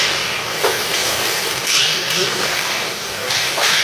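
Ice hockey play: skate blades scraping the ice and sticks striking the puck, about five sharp scrapes and clacks over a steady rink background.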